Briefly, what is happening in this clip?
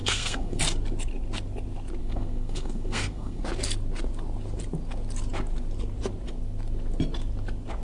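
A person chewing and crunching mouthfuls of food with leafy greens, eaten with the fingers, with many small irregular clicks.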